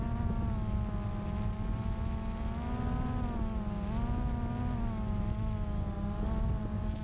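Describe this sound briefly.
Multirotor drone's electric motors and propellers whining, picked up by the drone's own camera over heavy wind rumble, the pitch wavering up and down as the throttle changes.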